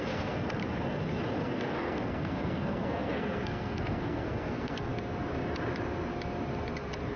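Twin-engine regional jet's turbofans at takeoff power during the takeoff roll: a loud steady roar with a deep rumble. A faint steady whine comes in about halfway.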